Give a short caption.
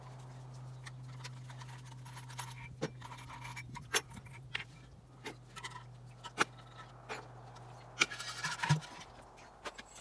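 Metal parts of brass table lamps being handled and taken apart by hand: irregular light clinks, clanks and scrapes.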